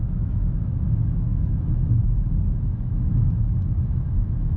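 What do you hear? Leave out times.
Inside the cabin of a 1997 Toyota Mark II Grande 2.5 (JZX100), its 2.5-litre inline-six and tyres making a steady low rumble while cruising; the car is very quiet and smooth.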